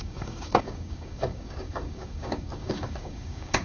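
A few faint, scattered clicks and ticks of a Torx 20 screwdriver working out the screws that hold a front-load washer's door switch, the sharpest click coming just under a second in.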